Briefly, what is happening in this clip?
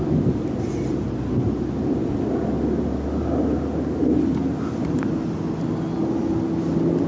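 Distant engine noise from passing traffic: a low rumble.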